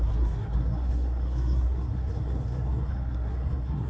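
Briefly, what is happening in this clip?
A 1986 Ford LTL 9000's Caterpillar diesel engine running under way, heard from inside the cab as a steady low drone.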